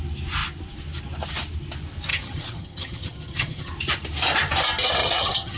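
Light scattered clicks of a metal pan being handled, then, about four seconds in, a denser scraping rustle as toasted flour for halva is tipped from a large metal pan into an enamel basin.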